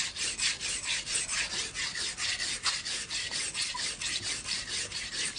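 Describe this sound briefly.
Steel knife blade, forged from a disc brake rotor, being stroked rapidly back and forth on a whetstone to sharpen its edge.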